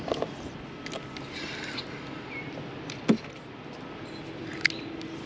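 Kayak paddling on calm water: a steady wash of water and wind, broken by several sharp clicks and knocks, the loudest about three seconds in.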